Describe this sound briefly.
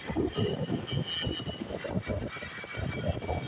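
Moving vehicle on the road, with gusty wind buffeting the microphone over the road and engine noise.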